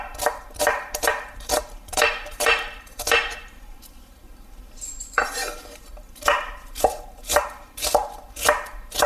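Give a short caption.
Chef's knife chopping an onion on a wooden cutting board.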